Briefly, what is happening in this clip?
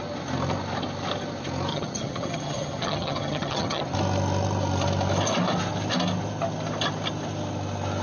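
Diesel engine of a JCB 3DX backhoe loader running under load as the backhoe arm works.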